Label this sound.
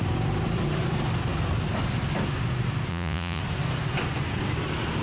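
engine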